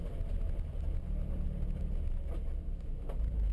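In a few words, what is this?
car engine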